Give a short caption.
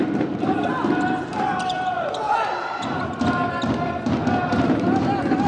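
Live sound of an indoor futsal match: the ball being kicked and bouncing on the wooden court, with voices in the hall throughout.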